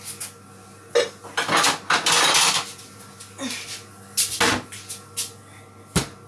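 Kitchen handling noise: a few sharp knocks with a stretch of rustling in between. The last knock is a rolling pin being set down on a wooden worktop over the pastry dough.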